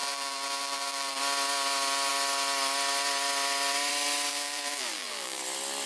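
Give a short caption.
Bandsaw mill sawing through a hardwood burl log: the mill's motor and blade run under load with a steady whine.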